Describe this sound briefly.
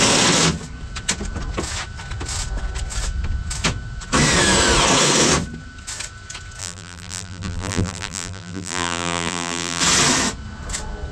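Cordless drill driving screws into a camper's aluminium edge trim.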